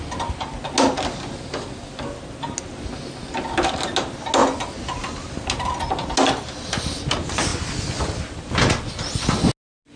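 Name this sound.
handling noise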